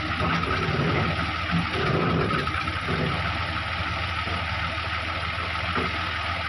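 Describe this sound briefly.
Tractor diesel engine running steadily at low revs.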